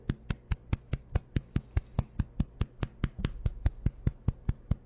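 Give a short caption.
Small dog licking a man's beard and neck.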